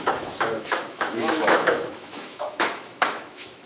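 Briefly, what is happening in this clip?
Table tennis rallies: the celluloid-type ball clicking off bats and table in quick, uneven strokes.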